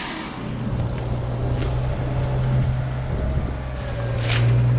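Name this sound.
chainsaw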